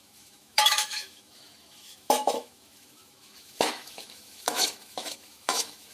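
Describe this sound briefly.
Steel spatula stirring and scraping thick red-banana halwa around a kadai in short, uneven strokes.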